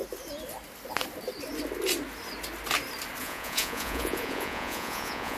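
Domestic pigeons cooing in low, throaty bouts that come several times, with a few sharp clicks in between.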